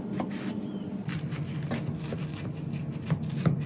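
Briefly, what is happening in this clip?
A chef's knife slicing through watermelon on a wooden cutting board: a long string of short cuts, crunches and knocks on the board, over a faint steady hum.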